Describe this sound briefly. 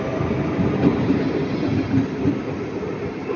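NS VIRM double-deck electric train pulling away, its traction drive whining in several tones that rise steadily in pitch as it accelerates, over a steady rumble of the wheels on the rails.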